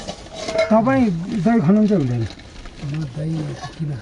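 A man's voice talking in short phrases, with light clinks of steel bowls being handled around it.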